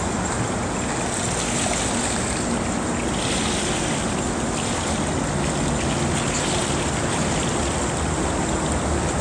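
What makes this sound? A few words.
pool water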